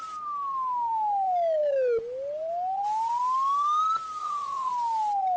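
Poland's emergency alert siren: a single pure tone slowly wailing down and up, each glide lasting about two seconds, loud and without speech over it. It stops abruptly just after the final downward glide.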